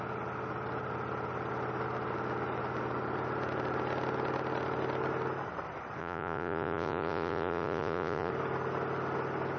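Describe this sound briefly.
Victory Cross Roads V-twin motorcycle engine running under way.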